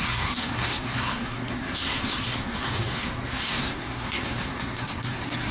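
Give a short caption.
Plastic packaging rustling and crinkling in irregular short bursts of handling: a poly mailer bag being opened and a plastic-wrapped package drawn out of it.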